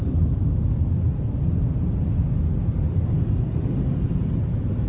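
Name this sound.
car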